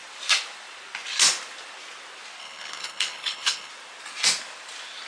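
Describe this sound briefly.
Oracle cards being handled and laid down one at a time on a table: a scattering of short, sharp taps and slaps.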